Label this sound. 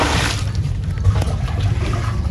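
pouring water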